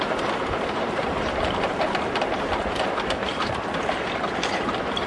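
Plastic bottles and bleach jugs hung on branches as rabbit scarers, rattling and clicking against each other in the wind, a scatter of light irregular clicks over a steady rush of wind with rumble on the microphone.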